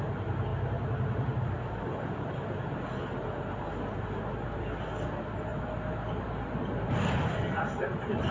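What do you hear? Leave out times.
Inside a Solaris Urbino 8.9 city bus on the move: steady engine rumble and road noise.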